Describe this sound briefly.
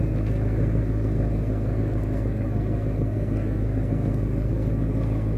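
Small boat's engine running steadily: an even, low, pitched drone that holds the same pitch throughout.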